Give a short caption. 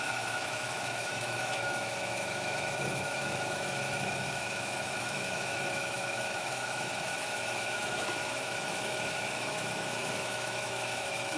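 Motor-driven, belt-driven dough roller running steadily as dough is fed through its rollers: an even mechanical hum with a steady whine.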